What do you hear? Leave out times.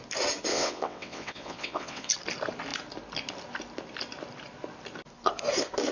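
Close-miked eating sounds: wet, crackly chewing and biting of saucy stir-fried rice noodles and chicken, in irregular bursts of clicks and squelches.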